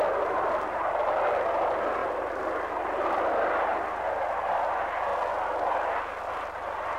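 Jet engines of a Boeing 747 airliner at high power on its takeoff run: a loud, steady rushing noise that eases a little near the end.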